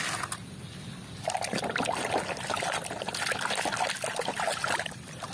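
Muddy water splashing and trickling in a tub as a plastic toy car is dipped and lifted out, water pouring off it. The splashing gets busier from about a second in.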